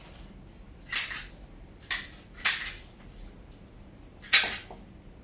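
Five sharp snips, irregularly spaced, as stems of pistachio greenery are cut with florist's shears.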